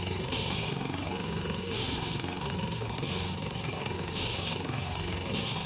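A small engine running steadily, with a hiss that comes back every second or two.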